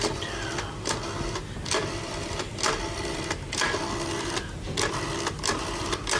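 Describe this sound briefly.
A telephone being handled and dialled.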